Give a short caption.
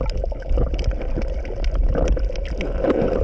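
Seawater sloshing and gurgling, with many small clicks and knocks throughout.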